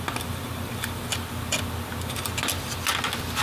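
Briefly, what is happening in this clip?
Irregular small plastic clicks and taps from the Oculus Quest 1's lens assemblies being lifted and pressed back on the headset's plastic frame, over a steady low hum.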